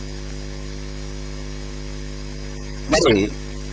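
Steady electrical mains hum in the recording: a low constant hum with several fixed higher tones above it and a faint hiss. About three seconds in, a man's voice makes one short sound.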